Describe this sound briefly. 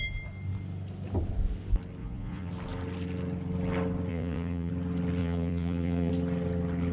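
A boat motor running steadily.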